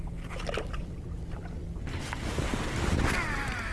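A cast with a baitcasting rod and reel: a sudden rush about three seconds in, then the reel's spool whirring down in pitch as line pays out.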